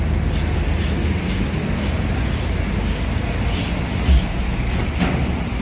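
Busy high-street ambience: a steady rumble of road traffic, with a knock about four seconds in and a sharp click about a second later.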